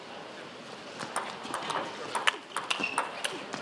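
Table tennis rally: the ball clicks sharply against the bats and the table in a quick, regular back-and-forth, starting about a second in and going on to near the end.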